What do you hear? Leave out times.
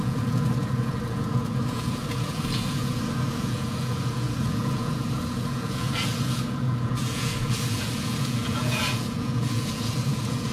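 Seafood patties and shrimp sizzling on the hot grate of a Pit Boss pellet grill, over a steady low hum. A metal spatula clicks and scrapes against the grate now and then as the food is turned.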